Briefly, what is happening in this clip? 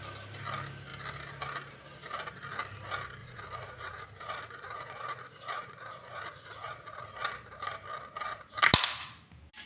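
Small marbles rolling and rattling around clear plastic funnels and dropping through the tubes of a toy marble run, with a few sharp clicks as they hit.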